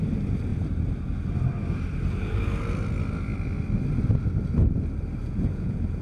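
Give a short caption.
Kawasaki Z1000's inline-four engine running on the move, under steady wind buffeting on the microphone.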